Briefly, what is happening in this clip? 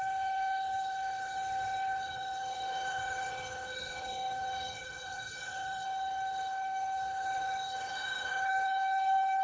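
Tornado warning siren sounding a continuous wail, held at one steady pitch, its loudness swelling and fading slightly.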